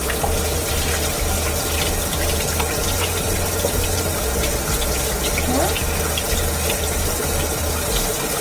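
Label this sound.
faucet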